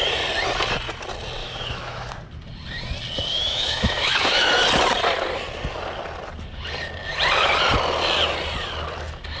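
FUUY Sweep Pro 1/16-scale brushless RC car driving on rough asphalt. The motor's whine rises and falls with the throttle over the rumble of its tyres, in three runs with short lulls about two and a half and six and a half seconds in.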